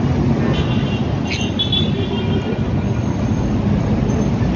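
Steady low rumbling background noise with no clear pitch, and a brief faint click about one and a half seconds in.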